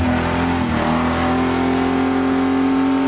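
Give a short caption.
Ford Thunderbird's engine held at high revs with the gas pedal pushed hard, running steadily and strongly.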